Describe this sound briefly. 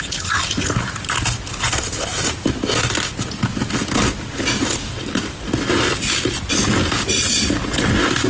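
Matcha-powder-coated ice bars being bitten and chewed close to the microphone: a continuous, irregular run of crunching with many sharp cracks of ice breaking between the teeth.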